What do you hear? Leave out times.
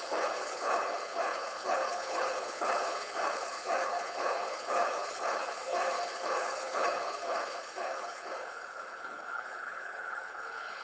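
Steam-engine exhaust chuffs from a model's Quantum Titan sound decoder, played through small onboard speakers.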